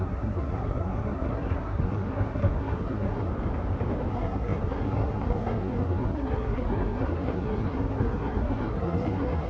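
Sukhoi Superjet 100's twin SaM146 turbofan engines, a steady low rumble as the airliner rolls out along the runway after touchdown.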